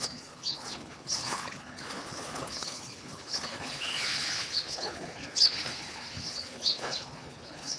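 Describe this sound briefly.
Hands crumbling and rubbing dry, crumbly earth, a continuous run of small crackling crunches.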